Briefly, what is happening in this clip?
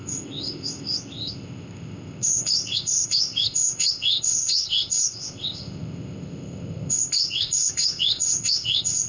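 Caged cinereous tit (gelatik batu) singing.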